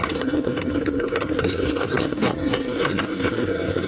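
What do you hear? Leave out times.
Mountain bike riding down a dry dirt trail: a steady rumble of tyres on hard-packed dirt with a constant clatter of small knocks and rattles from the bike over rough ground.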